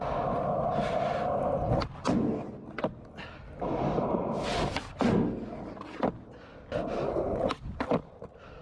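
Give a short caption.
Skateboard wheels rolling over concrete, broken again and again by sharp clacks and slaps of the board: tail pops, landings and the deck or trucks striking ledges and the ground.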